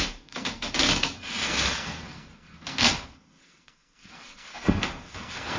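Metal wire mesh being unrolled and handled on a wooden plank floor: rustling, scraping clatter with a few sharp knocks, and a short pause a little past the middle.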